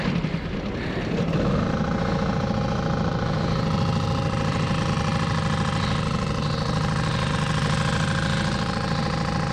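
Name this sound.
engine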